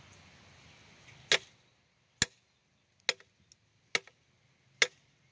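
A large survival knife chopping into a painted wooden toilet seat: five sharp strikes about one a second, beginning about a second in.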